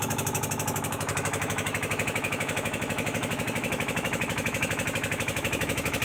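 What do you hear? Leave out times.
Motor of a wooden river longboat running steadily and loud, with a fast, even beat.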